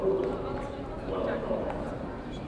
cologne, deutz, fair entrance hall, art cologne
Cologne, Germany